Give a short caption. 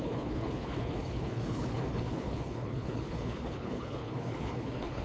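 Kawasaki R211T subway train pulling out of the station and running past the platform, with an electric whine that rises in pitch as it gathers speed.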